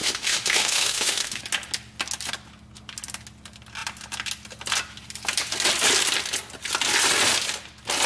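Clear plastic shrink-wrap crinkling and tearing as it is pulled by hand off a clutch and flywheel assembly, in loud spells with a quieter stretch around two and a half to four and a half seconds in.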